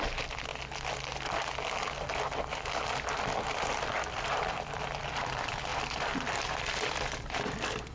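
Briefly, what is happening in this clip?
Crinkling and rustling of a white padded mailer's plastic-and-paper wrapping, handled and worked open by hand.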